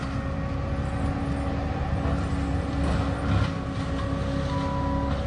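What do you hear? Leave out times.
Diesel land-clearing machine working under load: a steady engine and hydraulic drone with a constant high whine, and repeated loud crunching of brush and wood.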